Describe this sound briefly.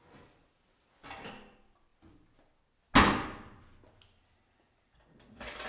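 Clothes dryer being loaded and readied: rustling and knocking from handling the drum, door and clothes.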